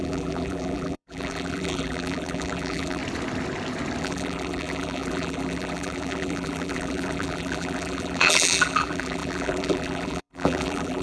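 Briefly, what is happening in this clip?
Thick lentil soup bubbling steadily in a pan while a wooden spatula stirs it.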